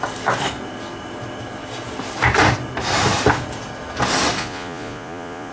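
Mitsubishi CRT television being switched on: a few light clicks, then a sharp click about two and a half seconds in, followed by two short hisses.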